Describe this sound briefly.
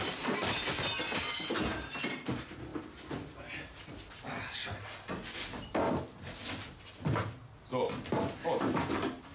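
Repeated hard blows of a long-handled tool against a barred window frame, a string of separate knocks and thuds.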